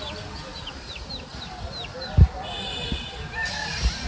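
Birds calling, with chickens clucking: a run of short falling chirps and a brief held call midway. Two dull low thumps stand out, the louder about halfway through and a second near the end.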